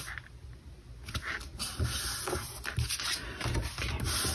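Card stock being handled and slid across a cutting mat: faint paper rustling with light taps and clicks, growing busier about a second in.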